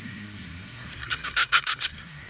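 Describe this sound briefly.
Power drill running in spells against a brick wall, driving through a metal mounting plate.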